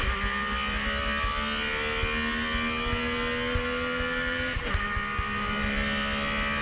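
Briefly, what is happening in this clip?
Metro 6R4 rally car's 3-litre V6 engine, heard from inside the cabin, pulling hard under acceleration. Its pitch climbs through each gear and drops sharply at every gear change, several times in a row.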